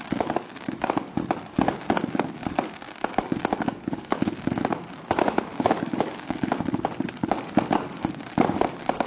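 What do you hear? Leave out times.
Consumer fireworks finale: many cakes and reloadable aerial shells going off at once, a dense, unbroken barrage of bangs and bursts with no let-up.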